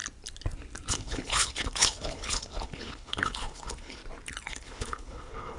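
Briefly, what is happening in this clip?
Close-miked eating sounds: crunchy bites and chewing of crispy fried food, a continual irregular crackle of crunches throughout.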